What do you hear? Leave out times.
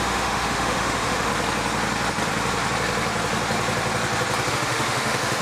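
Harley-Davidson Street Glide Special's V-twin with an aftermarket intake and Vance & Hines exhaust started up: a click and a faint whir.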